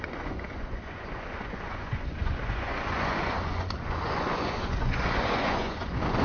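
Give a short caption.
Wind buffeting the microphone of a skier's head- or body-mounted camera during a downhill run, a steady low rumble.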